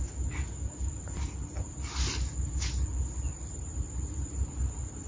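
A faint, steady, high-pitched insect trill, typical of a cricket, over a low rumble, with a couple of light knocks a little past two seconds in.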